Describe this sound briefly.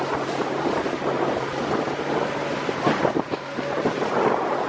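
Wind buffeting the microphone and water splashing against the hull of an aluminium duck boat running across choppy bay water.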